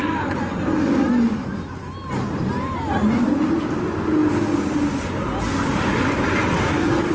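Swinging ship fairground ride in motion, its mechanical rumble rising and falling in pitch with each swing of the gondola, about every three and a half seconds, with people's voices mixed in.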